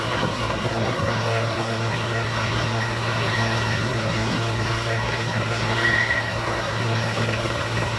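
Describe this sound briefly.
Sikorsky Skycrane heavy-lift helicopter hovering low with its snorkel dipped in a water tank, taking on water for firefighting. Its rotor and twin turbines run at a steady loud level, a deep rotor hum under a constant high turbine whine.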